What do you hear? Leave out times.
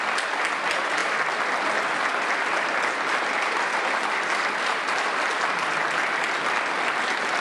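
Large audience applauding: dense, steady clapping at an even level.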